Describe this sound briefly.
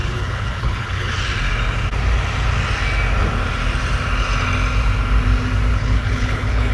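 Heavy diesel earthmoving machinery running: a dump truck tipping soil and bulldozers pushing dirt, with a steady low engine rumble.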